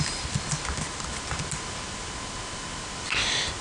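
Soft keystrokes on a computer keyboard while code is edited: a few scattered quiet clicks, then one sharper, louder click a little after three seconds in.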